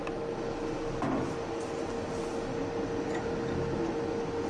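Small diesel-injector parts handled by hand at a workbench: one sharp click about a second in and a few faint ticks, over a steady hum.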